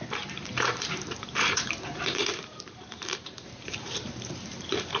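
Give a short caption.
Close-miked chewing and lip-smacking while eating shrimp, heard as irregular wet smacks and clicks.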